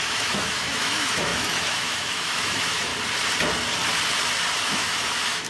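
Automatic bolt hot-forging line running with a steady, loud machine noise. A sharp knock comes roughly every two seconds as the press strikes the red-hot bolt blanks.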